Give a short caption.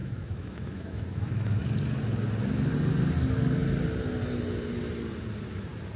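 A car passes on the wet street.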